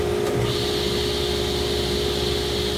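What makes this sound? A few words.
table saw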